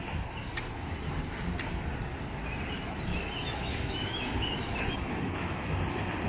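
Birds chirping over a steady low rumble. About five seconds in, the rushing splash of water pouring off a mill water wheel comes in.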